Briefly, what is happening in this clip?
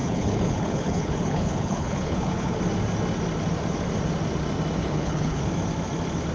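A bus's diesel engine running, heard from the back seat inside the cabin.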